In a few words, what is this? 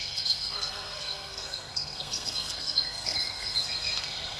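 nature ambience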